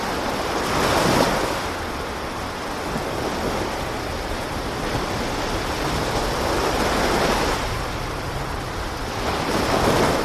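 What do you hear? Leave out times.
Ocean waves breaking and washing over shoreline rocks.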